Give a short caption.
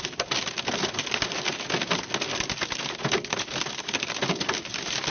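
Heavy rain pelting a car's windshield and roof, heard from inside the car as a dense, loud patter.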